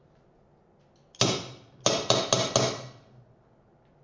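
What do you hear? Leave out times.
Ratchet wrench with a hex-bit socket working on the steering knuckle's Allen head brake-shield screws.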